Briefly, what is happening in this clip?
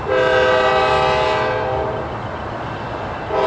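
An approaching train's multi-note air horn sounding three blasts: two long and one shorter, the long-long-short opening of the standard grade-crossing signal.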